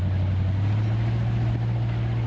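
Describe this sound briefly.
Whipple-supercharged Mercruiser 496 V8 boat engine running under way at moderate revs.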